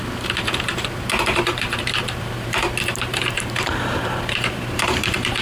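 Typing on a computer keyboard: quick runs of key clicks with short pauses between them, as a folder path is typed, over a faint steady low hum.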